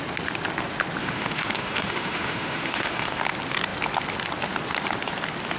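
Spoon stirring chili con carne in an aluminium Trangia pot, making irregular light clicks and scrapes against the pot over a faint steady hiss.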